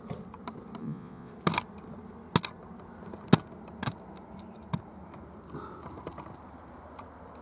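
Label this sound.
clicks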